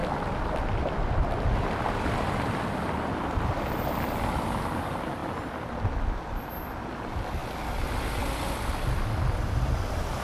Park Spoor Noord, Antwerpen, België - Kinderkopkes
Recorded close to a street with cobbles. In our Dutch dialect we also use the word "Kinderkopkes" for this typical cobbles. It's roughly translated in little children's heads. I used the X-Y microphone of the H4 recorder. No wind protection, but luckily there wasn't to much wind.
29 March 2013, 16:30